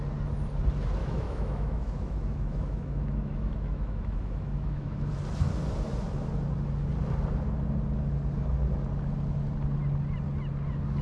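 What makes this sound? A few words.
ocean waves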